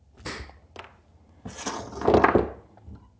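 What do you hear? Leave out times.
Diagonal cutters biting through a black lamp cord.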